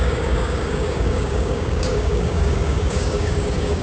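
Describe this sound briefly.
Rubber-tyred automated people mover running along its elevated guideway, heard from inside the car: a steady low rumble with a steady drive whine over it, and a few faint clicks.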